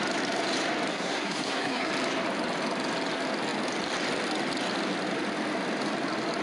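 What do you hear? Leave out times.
Several small motorcycle engines running together at idle, a steady dense engine noise with no change in level.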